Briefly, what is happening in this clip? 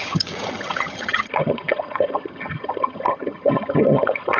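A hooked speckled (brook) trout splashing and thrashing at the surface beside a kayak.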